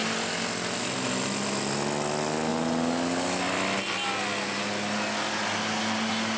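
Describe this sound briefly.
Heavy loaded cargo truck's engine labouring up a steep climb with a steady low drone, amid passing traffic. A motor scooter comes past close by.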